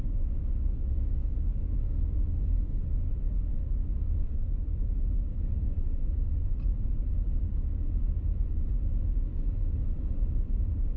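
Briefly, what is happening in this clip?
Car driving, heard from inside the cabin: a steady low rumble of road and engine noise.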